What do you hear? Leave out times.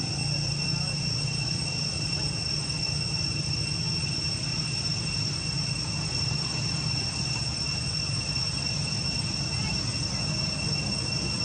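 Loud, steady high-pitched drone of forest insects, with a low rumble underneath.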